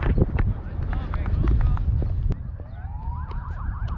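Low rumbling noise on a helmet-mounted action camera's microphone, with scattered sharp knocks, easing off about two and a half seconds in. A faint, quickly repeating rising-and-falling tone then begins.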